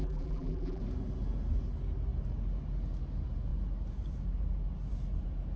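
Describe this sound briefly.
Steady low road rumble heard inside a car's cabin, with tyre noise from the wet freeway pavement.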